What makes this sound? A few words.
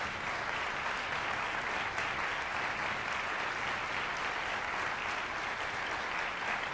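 audience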